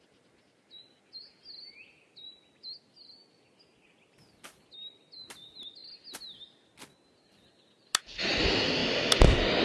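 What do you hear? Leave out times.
Bird chirping in short rising notes.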